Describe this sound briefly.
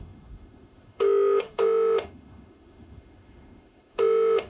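Telephone ringback tone from a smartphone's loudspeaker, in the British double-ring pattern: two short rings.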